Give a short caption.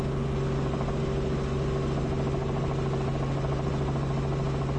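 Helicopter in steady flight: a loud, unchanging drone of turbine and rotor with a constant low hum and a fast low beat from the blades.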